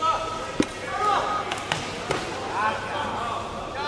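A few sharp thumps of gloved punches and padded kicks landing in a kickboxing bout, the loudest a little under a second in, with shouting voices around the mat throughout.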